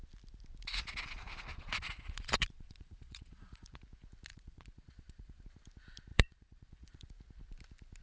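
Boots trudging through deep fresh snow, crunching and scraping, loudest for a couple of seconds starting about half a second in. A single sharp knock about six seconds in.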